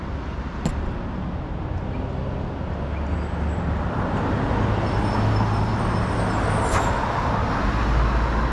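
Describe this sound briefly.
Road traffic going by on a city street.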